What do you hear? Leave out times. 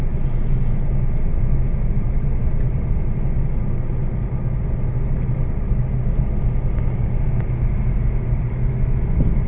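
Car driving along a paved road, heard from inside the cabin: a steady low rumble of engine and tyres.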